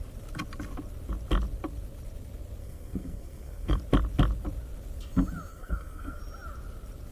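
Pileated woodpecker's bill knocking and tapping at a bird feeder as it feeds: irregular sharp knocks, with a quick run of three a little past halfway. Near the end a bird gives a wavering call.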